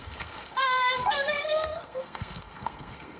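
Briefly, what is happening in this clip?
Young children squealing and shouting in play, in two bursts.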